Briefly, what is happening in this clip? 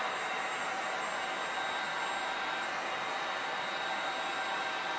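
Handheld heat gun running steadily, its fan blowing hot air across wet epoxy table-top resin: a constant rush of air with a faint high whine over it.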